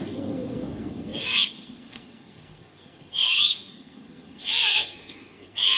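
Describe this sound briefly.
Young great horned owl giving short, high-pitched begging screeches, eight in all.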